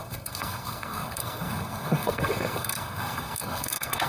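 Scattered metallic clicks and taps of a ratchet and socket being worked onto a coolant temperature sensor in a car engine bay, the socket not seating well on the sensor.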